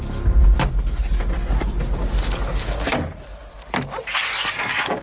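Access panel on the fuselage of a Tigre attack helicopter being unlatched and opened to reach the 30 mm ammunition boxes: a few sharp latch clicks and a scraping swing of the panel, over a low rumble.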